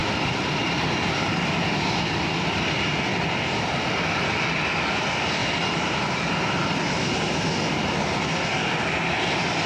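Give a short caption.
Airbus A321's twin jet engines running steadily at low power as the airliner taxis close past.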